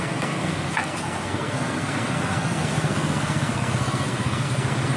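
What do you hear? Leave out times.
Steady low hum, with a few short, sharp clicks as motorcycle handlebar wires are handled and worked with pliers during a wiring repair.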